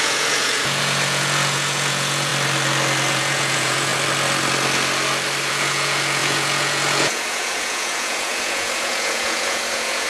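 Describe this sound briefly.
A few short knocks.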